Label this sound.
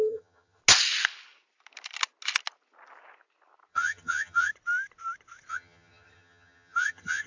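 rifle shot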